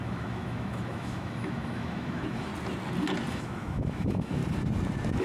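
Steady outdoor background rumble of wind and distant traffic on the camera microphone, with a sharp click a little past the middle and a few low thumps soon after.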